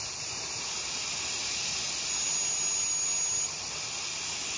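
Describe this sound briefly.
CNC lathe boring the cone in a 416 stainless steel rifle barrel with a small boring bar under flood cutting oil: a steady hiss of oil spray and the running spindle.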